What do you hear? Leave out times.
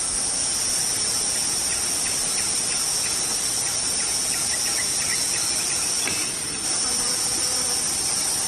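Steady, high-pitched chorus of insects such as crickets or cicadas in forest.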